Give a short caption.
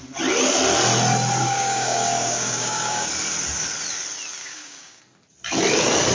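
Sears Craftsman saber saw running as it cuts a box opening in a wall, with a high motor whine.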